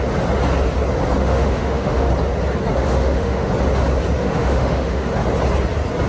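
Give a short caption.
Keio Line electric commuter train moving along the station platform at speed.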